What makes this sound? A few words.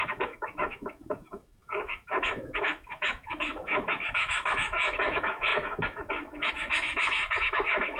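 brush pen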